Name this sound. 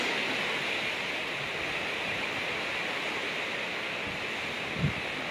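storm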